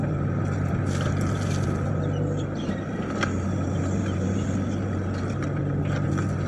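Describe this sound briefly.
Hitachi mini excavator's diesel engine running steadily while it works, its note easing and returning a few times as the hydraulics take load, with occasional metallic clanks from the bucket and tracks.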